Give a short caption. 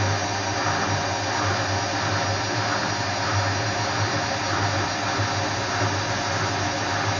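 Hotpoint WF250 front-loading washing machine spinning on its Acrylics program.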